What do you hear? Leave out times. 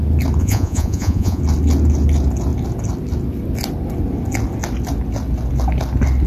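Brushtail possum chewing a piece of raw carrot held in its paws: a long run of small crisp crunches and mouth clicks, coming in quick clusters.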